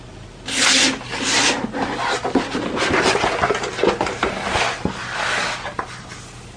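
A rolled paper poster being pulled out of a cardboard mailing tube and unrolled: paper rustling and scraping in irregular bursts, with a few light taps.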